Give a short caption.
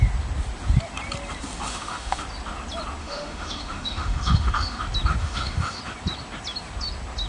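Dogs panting and whining softly as they sniff and circle each other.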